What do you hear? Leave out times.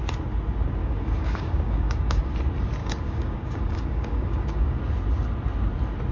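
Soft plastic crinkling, rustling and small clicks as sleeved photocards are handled and slid into the pocket of a clear binder page.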